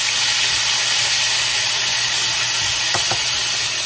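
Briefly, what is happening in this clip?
Chicken pieces frying in hot oil in a skillet: a steady sizzle, with sharp clicks of metal tongs against the pan as the pieces are turned.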